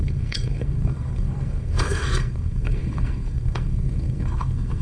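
Unpacking handling noises: a light click, then a short scraping rustle about two seconds in as the plastic quadcopter is pulled from its styrofoam tray, and another click later. A steady low hum runs underneath.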